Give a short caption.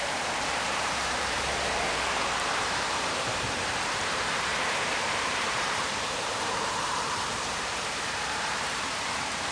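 Steady splashing of a pond's fountain jets.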